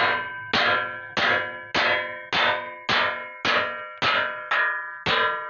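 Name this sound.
hammer and chisel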